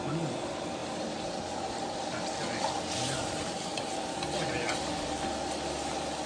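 Mutton braising in a wok over high heat, the liquid bubbling and sizzling steadily, while a steel ladle stirs and scrapes through the meat with a few sharp clicks against the wok.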